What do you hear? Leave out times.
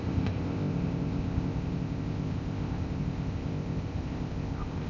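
Cabin noise inside an Airbus A321neo airliner during its descent: a steady rumble of airflow and engines, with a steady mid-pitched hum running through it.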